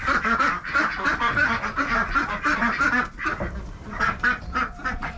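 Several domestic ducks quacking in quick, overlapping calls, easing briefly a little past the middle before picking up again.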